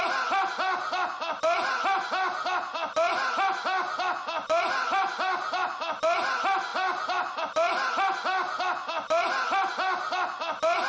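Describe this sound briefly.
A man's loud, hearty belly laugh from a film soundtrack, played as a short loop that repeats over and over without a break in rhythm.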